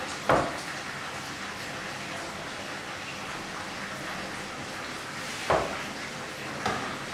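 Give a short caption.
Meat sizzling steadily in a frying pan, with three sharp knocks of kitchen work.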